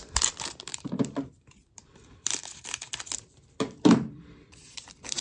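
Foil wrapper of a Metal Universe hockey card pack crinkling and tearing as it is pulled open by hand, in several short bursts with quiet gaps between.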